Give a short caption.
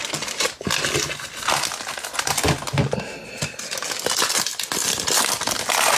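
Foil trading-card packs crinkling as they are handled and stacked, with irregular crackles.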